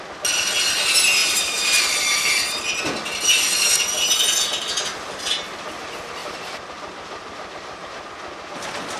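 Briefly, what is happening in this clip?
Steam-driven circular edger saw ripping the bark edges off boards.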